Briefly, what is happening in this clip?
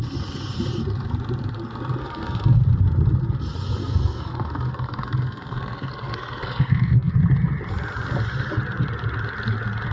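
Underwater camera recording: a heavy low rumble of water moving around the camera housing.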